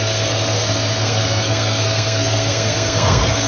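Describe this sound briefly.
CNC vertical milling machine running and cutting a metal plate held on a ceramic vacuum chuck: a steady low hum with a constant whine and an even hiss.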